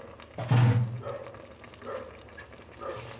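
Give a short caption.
Metal ladle scraping and knocking against a steel bowl and an aluminium pot while ghee is scooped onto biryani rice.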